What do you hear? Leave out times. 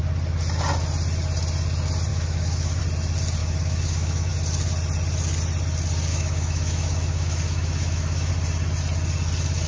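Steady hum of a running pressure washer engine and pump, under the hiss of a low-pressure water stream from an open ball valve spraying the house wall.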